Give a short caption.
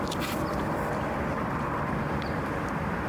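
Steady, even outdoor background rumble with no distinct event in it.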